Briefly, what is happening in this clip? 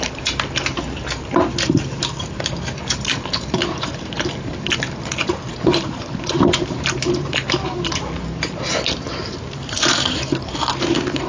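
Close-up eating of crispy pata, deep-fried pork leg: crisp skin crackling and crunching as it is bitten and chewed, with irregular sharp crackles and the wet sounds of chewing, while meat is torn from the bone by hand.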